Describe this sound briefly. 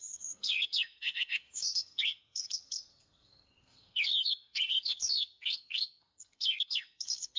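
Male Siberian rubythroat singing.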